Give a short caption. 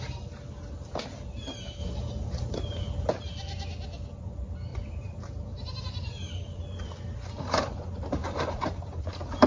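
Goats bleating repeatedly in the background.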